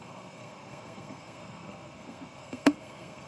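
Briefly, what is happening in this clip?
Plastic oil pail's lid snapping loose as it is pried off.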